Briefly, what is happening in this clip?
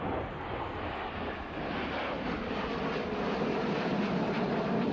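Three Panavia Tornado jets flying past in formation, their Turbo-Union RB199 turbofan engines making a loud jet roar.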